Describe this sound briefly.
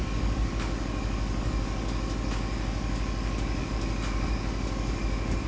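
Steady mechanical hum made of several constant tones that never change in pitch, broken by a few light clicks or knocks.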